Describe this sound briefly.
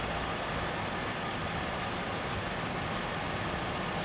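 Container handler's diesel engine running steadily while its spreader sets a 40 ft container onto a rail flat wagon.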